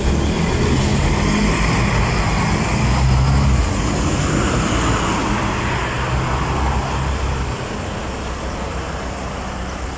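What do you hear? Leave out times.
Background road traffic: a steady engine rumble of passing vehicles.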